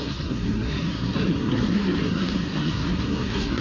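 Steady low rumbling background noise with no speech, the room tone of a large hall.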